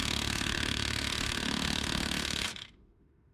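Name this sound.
impact wrench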